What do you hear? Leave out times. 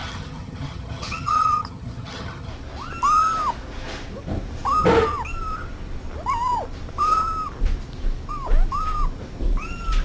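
Very young kittens, their eyes barely open, mewing over and over.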